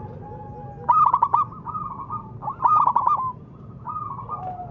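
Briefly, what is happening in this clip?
Zebra doves (perkutut) calling over and over.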